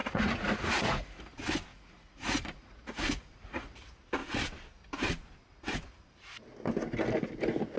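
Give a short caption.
Irregular wooden knocks, clunks and scrapes as plank boards and objects are handled and set down on a wooden plank table.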